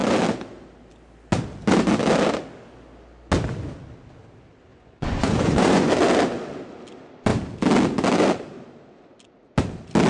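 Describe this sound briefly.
Aerial fireworks shells bursting overhead.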